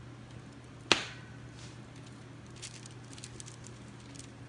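A single sharp knock with a short ringing tone about half a second in, then a few faint scattered ticks and crackles over a low steady hum.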